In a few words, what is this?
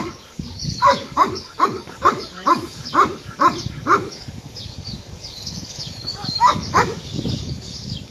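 dog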